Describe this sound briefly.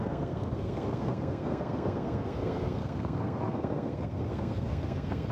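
Wind buffeting the microphone of a moving motorcycle, over the bike's engine and tyre noise, steady and loud.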